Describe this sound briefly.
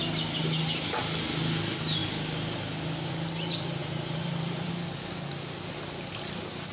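Steady sound of running water at a fish pond, with small birds chirping.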